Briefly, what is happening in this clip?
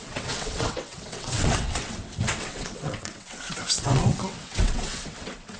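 Packaging being handled: irregular rustling of plastic wrapping and cardboard, broken by several dull thumps as boxes and gear are moved about.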